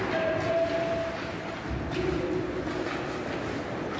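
Ice hockey play in a rink: skates scraping and sticks on the ice, with a sharp knock just under a second in. Two long, drawn-out calls sound over it, a higher one early and a lower one about two seconds in.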